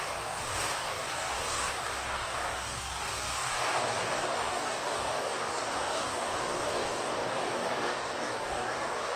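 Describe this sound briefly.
C-130H Hercules's four Allison T56 turboprop engines running as the aircraft taxis past: a steady high turbine whine over a deep propeller drone and a broad rushing roar.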